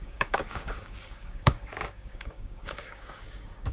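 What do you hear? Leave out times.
Computer keyboard typing and mouse clicks.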